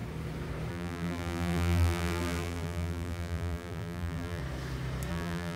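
A motor vehicle's engine, swelling to its loudest about one and a half seconds in and then easing off to a steady low hum.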